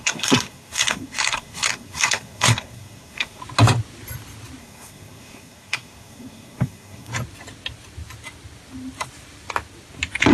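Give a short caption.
Irregular small clicks, taps and scrapes of a screwdriver and metal parts being handled inside the open chassis of an Anchor Liberty portable PA system, with a handful of louder sharp knocks scattered through.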